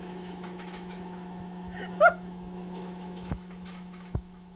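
Electric popcorn maker humming steadily. About two seconds in comes a short, high whine, and two sharp clicks follow near the end.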